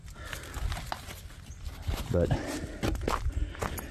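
Footsteps on leaf-littered dirt ground: a few faint, scattered steps with light rustling.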